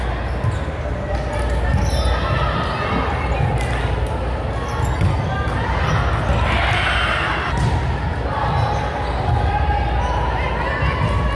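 Volleyballs being struck and bouncing on the hardwood floor across several courts in a large gym, short sharp knocks scattered throughout over a steady hum of players' shouts and chatter. A louder burst of voices comes about halfway through.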